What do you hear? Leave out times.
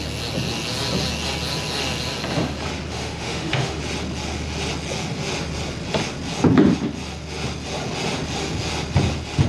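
A boat's engine running steadily under a hiss of wind and water, with a few knocks and thuds.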